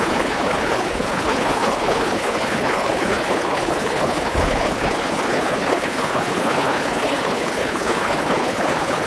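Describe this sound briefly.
Shallow river water flowing steadily over a stony bed: an even, unbroken hiss of moving water with no pauses or separate splashes.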